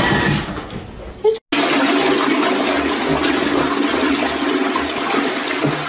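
A toilet flushing: water rushing and swirling steadily in the bowl for about five seconds. It starts after a brief break about one and a half seconds in, which is preceded by a second of loud, jumbled noise.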